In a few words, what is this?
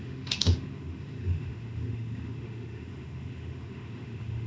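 clicks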